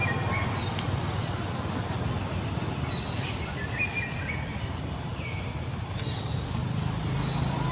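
Forest ambience: scattered short bird chirps over a steady low background noise, with one brief rising tonal call near the end.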